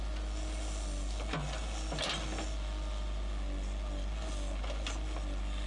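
JCB Sitemaster backhoe loader's diesel engine running steadily under load as the backhoe works, with a steady hydraulic tone that comes and goes. The bucket scrapes and crunches through soil and roots about one and a half seconds in.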